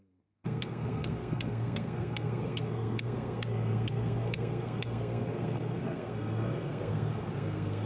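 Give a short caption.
Backhoe loader diesel engine running and growing louder as the machine drives.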